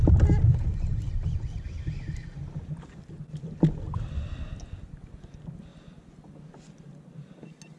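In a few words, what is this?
wind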